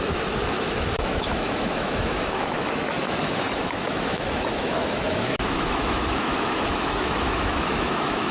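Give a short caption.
Steady rushing of a shallow, rocky river.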